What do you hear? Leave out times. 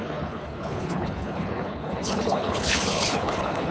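Water splashing and sloshing in a demonstration pool as a person in a drysuit wades and moves a kayak paddle fitted with an inflated paddle float.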